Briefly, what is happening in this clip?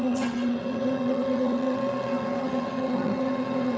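Hydraulic shop press running.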